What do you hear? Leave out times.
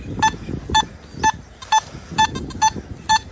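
Metal detector beeping.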